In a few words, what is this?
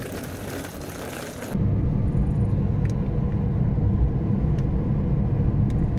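car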